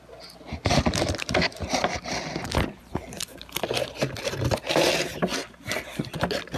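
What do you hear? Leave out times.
Plastic instant-ramen packaging crinkling and rustling as it is handled and torn open.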